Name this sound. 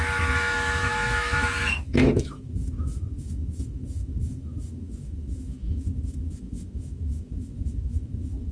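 hair clippers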